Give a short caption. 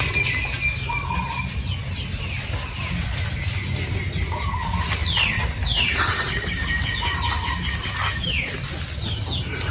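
Outdoor garden ambience with birds calling.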